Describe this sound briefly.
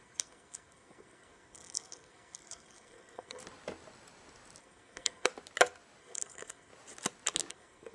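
Fingers picking and prying at a clear plastic product display case and its cardboard base: irregular plastic crinkles, scratches and clicks.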